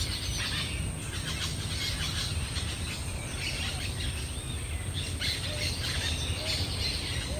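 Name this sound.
nestling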